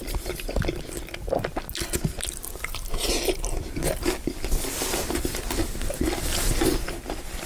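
Close-up mouth sounds of a man biting and chewing crunchy cauliflower-crust pizza, with sharp crunches and wet chewing clicks. A paper napkin rustles against the mouth near the end.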